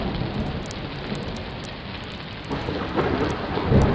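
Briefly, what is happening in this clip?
Steady heavy rain with rolls of thunder that swell and fade several times.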